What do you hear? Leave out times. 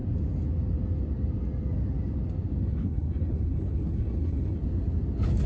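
Jet airliner cabin noise heard from a window seat over the wing during landing.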